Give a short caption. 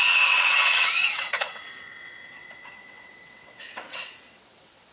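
Handheld circular saw spinning up with a rising whine.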